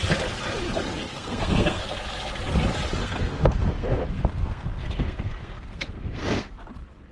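Steady rush and splash of water in a bass boat's livewell as the hatch is opened to put a bass in, with wind buffeting the microphone. It fades near the end.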